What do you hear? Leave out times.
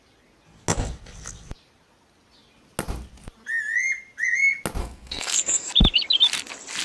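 Short bird chirps and a few sharp clicks.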